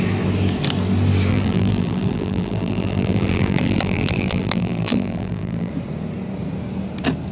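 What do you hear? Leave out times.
A screwdriver and blade working at a coconut shell against a wooden board: scattered sharp clicks, knocks and scrapes.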